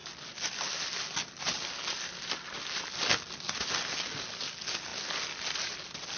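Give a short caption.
Sandwich wrapping paper crinkling and rustling as it is folded tightly around a toast sandwich.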